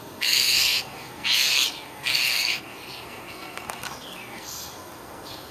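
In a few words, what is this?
starling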